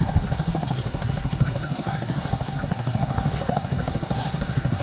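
A small boat engine running steadily, with an even, fast pulse.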